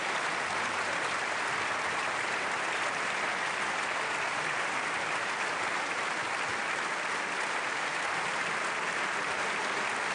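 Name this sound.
audience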